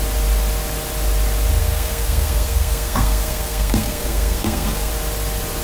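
Three mouse clicks, between about two and a half and four and a half seconds in, over a steady low room hum with faint steady tones.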